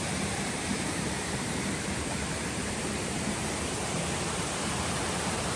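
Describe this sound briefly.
Rushing water of a stream, a loud, steady, even rush that starts and stops abruptly.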